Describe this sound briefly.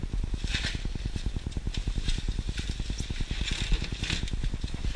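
Plastic cling film crinkling and rustling in irregular bursts as it is rolled tightly around a tuna loin, over a steady low rumble.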